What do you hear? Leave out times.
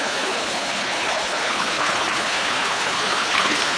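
Shallow rocky stream rushing in small cascades over boulders: a steady, even rush of water.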